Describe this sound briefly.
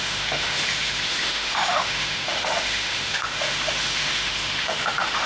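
Cornflour-coated chicken pieces sizzling steadily as they fry in oil in a steel pan.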